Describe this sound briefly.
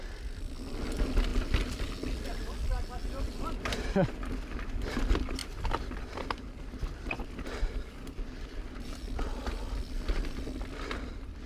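Niner Jet 9 RDO mountain bike riding over dirt singletrack: tyre noise on the trail with the chain and frame rattling over bumps, and wind rumbling on the camera microphone.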